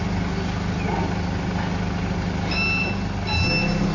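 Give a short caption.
Mitsubishi forklift's engine running steadily as it manoeuvres.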